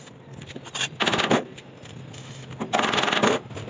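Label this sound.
arc welder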